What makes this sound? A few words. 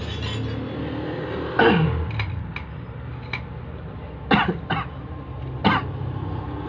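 alternator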